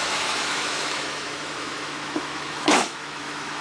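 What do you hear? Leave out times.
Ford Ranger's 2.3-litre Duratec four-cylinder engine idling steadily and smoothly, like a sewing machine.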